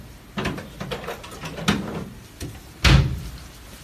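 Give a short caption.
Handling noises of objects being picked up and set down: a few soft knocks and rustles.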